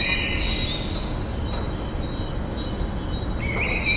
Rue Verte, Schaerbeek, Belgique - Silent City : sunrise
From a window 2nd floor. Zoom H6. Early in the morning when the sun came up. 4th weeks of lockdown.